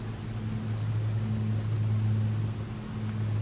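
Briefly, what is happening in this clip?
A steady low hum with a fainter higher tone above it, dipping briefly a couple of times.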